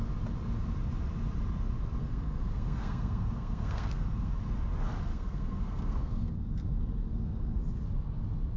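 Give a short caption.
Audi S5's 4.2 V8 engine and tyres on a wet road, heard as a steady low drone from inside the cabin while cruising.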